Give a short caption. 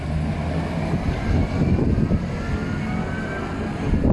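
Freight train hauled by a JR Freight DD51 diesel locomotive running past.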